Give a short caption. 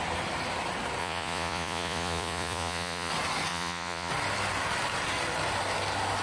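HO scale Athearn Amtrak diesel model locomotives running on the track under DC power.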